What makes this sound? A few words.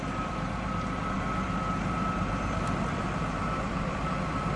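tractor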